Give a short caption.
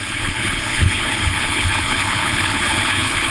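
Wind rushing over a helmet-mounted GoPro HERO2 with downhill race skis running on a hard-packed course at speed.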